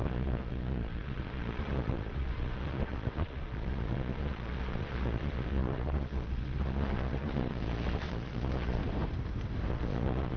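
Wind buffeting the microphone: a steady, rumbling rush with no engine or other pitched sound.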